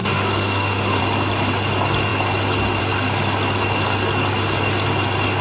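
Siemens front-loading washing machine's water inlet valve opening a moment in, with water rushing steadily into the machine to start the wash cycle. A steady low hum runs under the water noise.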